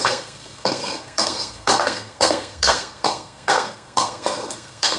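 A steel spoon scraping and knocking against a kadai while stirring a thick tomato-and-onion masala, in quick strokes about two a second.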